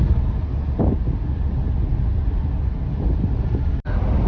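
Steady road rumble from a moving car, with wind buffeting the microphone. The sound cuts out for an instant about three and a half seconds in.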